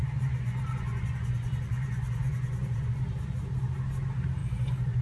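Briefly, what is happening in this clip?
Steady low hum.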